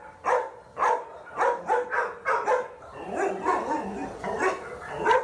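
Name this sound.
dog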